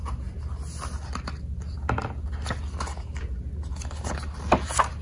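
Paper pages of a picture book being handled and turned: scattered soft rustles and light clicks, with two louder rustles about four and a half seconds in, over a steady low hum.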